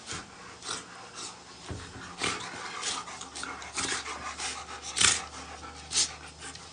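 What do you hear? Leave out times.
Two large dogs play-wrestling, panting hard, with scattered knocks and scrabbling of paws and bodies on wooden deck boards.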